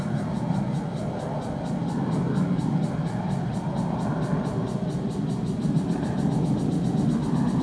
主權里, Hualien City - In large trees
Birdsong, Traffic Sound, Cicadas sound, Fighter flying through
Zoom H2n MS+XY